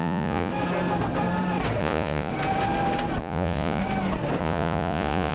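Ford Focus WRC's turbocharged four-cylinder rally engine running hard at high revs, heard from inside the cabin, its pitch stepping and dipping briefly with gear changes and lifts. Gravel rattles and clicks against the car throughout.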